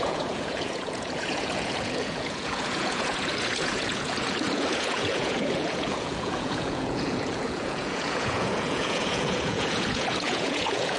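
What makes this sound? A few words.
waves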